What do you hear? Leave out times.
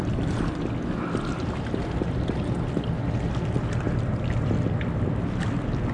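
Steady wind and water noise around a small kayak, with a few faint light clicks.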